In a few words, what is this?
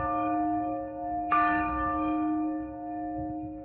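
church bell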